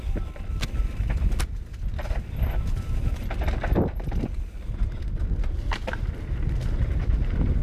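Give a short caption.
Mountain bike descending a rough dirt trail at speed, heard from the rider's point-of-view camera: a constant rumble of tyres and wind, with frequent rattles and knocks from the bike as it goes over bumps.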